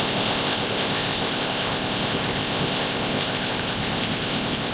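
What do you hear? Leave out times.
Fountain water splashing and falling in a steady rush.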